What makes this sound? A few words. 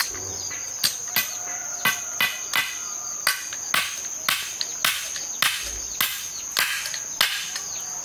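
chopping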